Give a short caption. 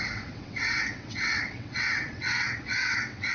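A bird calling over and over.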